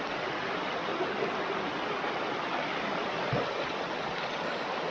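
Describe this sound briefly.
Shallow mountain stream running over stones and small riffles.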